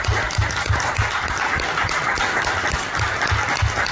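Audience applauding steadily, with one pair of hands clapping close by at about three claps a second.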